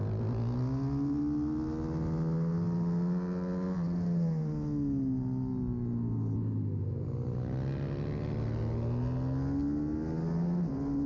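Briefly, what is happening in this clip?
A 140cc single-cylinder four-stroke pit bike engine heard onboard at racing speed, its note climbing as it accelerates and falling as it slows into corners, again and again.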